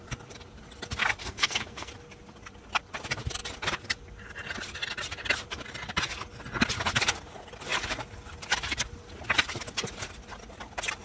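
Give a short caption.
Scissors snipping through a large sheet of printed paper sewing pattern, the paper rustling as it is turned and fed through.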